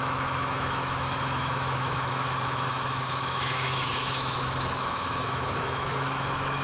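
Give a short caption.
MX2 aerobatic plane's piston engine and propeller heard from the cockpit, a loud, steady drone with rushing air noise over it.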